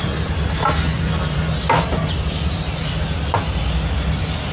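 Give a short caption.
Wooden poles knocking against each other as they are set against a lean-to frame, in a handful of sharp clacks. Birds call over it.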